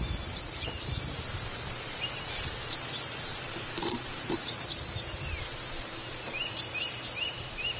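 Small birds calling in quick runs of short, high chirps and lower falling notes throughout. A little after three and a half seconds in come two sharp metallic clinks as an aluminium pot on a steel plate is set down.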